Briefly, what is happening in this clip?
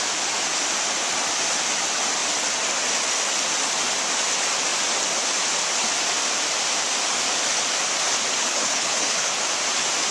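Waterfall rushing steadily.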